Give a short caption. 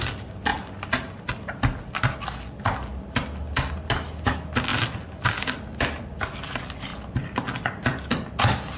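Stone pestle pounding and crushing eggshells on an enamel plate.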